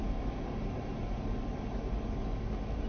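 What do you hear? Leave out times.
Steady low rumble with a faint hiss, unchanging throughout.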